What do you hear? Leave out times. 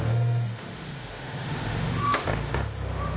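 Rock buggy's engine revving hard in repeated throttle bursts as it crawls over boulders. The pitch rises and falls.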